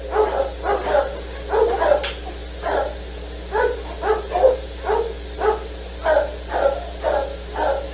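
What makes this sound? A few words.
dog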